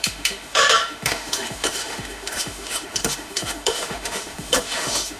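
A utensil stirring and clinking against a stainless steel mixing bowl as chopped greens are mixed, in irregular knocks with a brief ringing clink about half a second in.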